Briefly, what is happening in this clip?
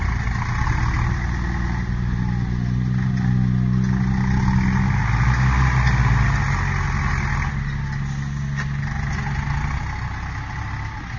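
Ford New Holland TS90 tractor's diesel engine running under load as it pushes soil with its front blade.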